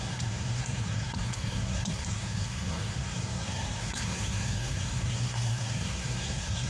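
Steady low outdoor rumble with a few sharp clicks, four of them spread through the first half.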